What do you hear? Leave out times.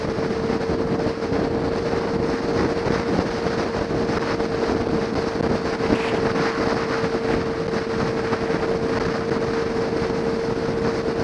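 Motorcycle ridden at steady highway speed: wind rushing over the bike-mounted microphone, with a steady engine drone.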